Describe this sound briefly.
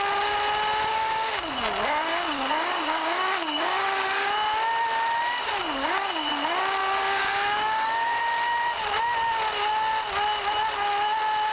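Small nitro glow-plug engine of an RC buggy, heard close up from a camera mounted on the car, running at high revs with a steady high whine.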